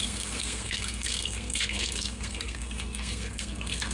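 Whole milk pouring into a hot skillet of butter-and-flour roux while a silicone-coated whisk stirs it: an irregular run of small splashy clicks and ticks from the liquid and the whisk against the nonstick pan, as the roux is thinned into gravy.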